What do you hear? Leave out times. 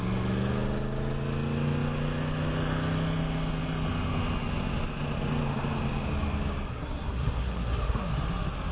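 Yamaha MT-10's crossplane inline-four running through an Akrapovic exhaust, heard from the saddle.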